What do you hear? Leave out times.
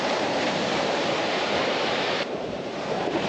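Surf breaking and washing up a shingle beach, swelling and falling with each wave, with wind on the microphone.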